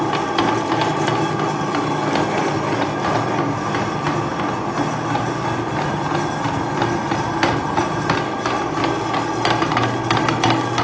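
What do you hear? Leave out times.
Electric meat grinder running, its motor humming steadily as the auger turns in the hopper.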